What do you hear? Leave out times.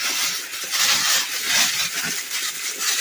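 Steady background hiss.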